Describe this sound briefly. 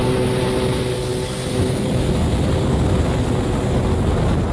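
1993 Kawasaki 650SX stand-up jet ski's two-stroke twin running steadily under way.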